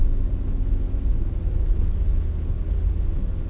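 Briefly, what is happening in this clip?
Car driving, heard from inside the cabin: a steady low road rumble under an engine hum whose pitch shifts up and down several times as the car speeds up.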